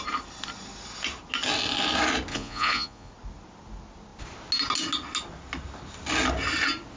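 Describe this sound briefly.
Hand work on steel parts: repeated short spells of scraping and rubbing of metal on metal, with light clinks, broken by brief quiet gaps.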